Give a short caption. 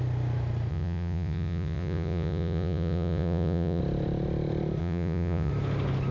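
Suzuki Raider R150 Fi motorcycle's single-cylinder engine running under way on an aftermarket Aracer ECU.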